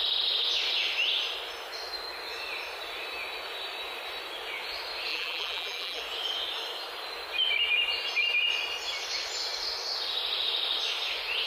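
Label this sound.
bird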